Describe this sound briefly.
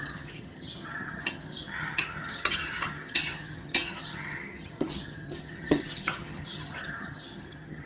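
Steel spoon scraping and clinking against a small stainless-steel bowl as the last of the food is scooped out, in many irregular sharp clinks, with close-miked eating sounds in between.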